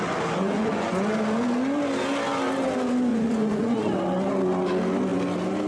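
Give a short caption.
Several stock cars with engines over 1800 cc revving hard together on a dirt track. Their overlapping engine notes keep rising and falling as they accelerate and lift.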